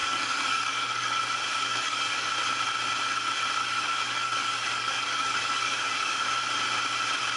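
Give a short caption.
Eureka Mignon Notte electric burr grinder grinding espresso beans into a portafilter.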